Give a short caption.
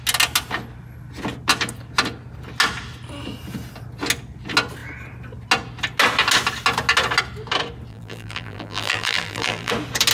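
Hand tools working on metal fittings under a car's hood: irregular clicks, clinks and knocks of a wrench and hardware, coming in quick clusters with short pauses, over a steady low hum.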